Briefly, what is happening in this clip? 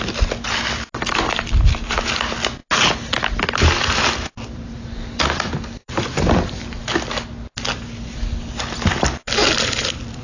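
Plastic candy wrappers crinkling as wrapped sweets are handled and packed into a cardboard box, with a few soft thumps.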